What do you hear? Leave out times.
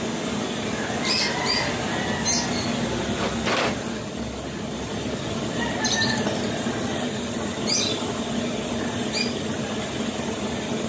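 Gas torch flame hissing steadily as it heats a relined brake shoe.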